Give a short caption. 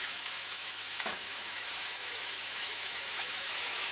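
Broth with mackerel and vegetables simmering and sizzling in a nonstick frying pan, the bubbling growing steadily louder. A plastic spatula stirs it, with a few short knocks and scrapes against the pan.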